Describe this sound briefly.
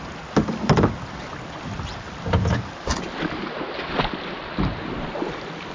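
A canoe being paddled through a shallow, rocky riffle: irregular knocks and splashes from the paddle and hull, about eight in all, over a steady rush of moving water.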